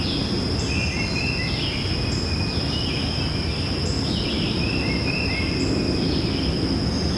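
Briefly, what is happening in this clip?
Woodland ambience: small birds calling and singing in short repeated phrases over a steady high-pitched insect drone and a low background rumble.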